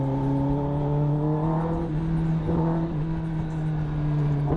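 Kawasaki ZX-10R's inline-four engine running through an SC Project exhaust under way. Its note climbs gradually over the first two seconds, then holds, with a brief sharp rise in revs near the end.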